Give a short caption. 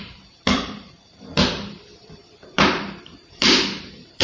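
Kitchen knife chopping a bar of dark chocolate with almonds on a plastic cutting board.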